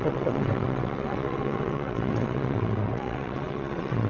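Steady background ambience of a large indoor hall: a constant low hum with faint, distant voices.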